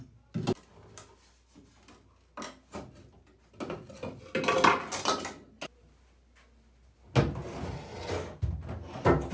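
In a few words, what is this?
power tool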